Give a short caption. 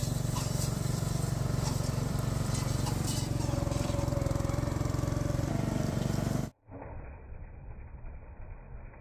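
Engine of a walk-behind Hanseo BH-710A bean harvester running steadily under load as it cuts dry soybean stalks.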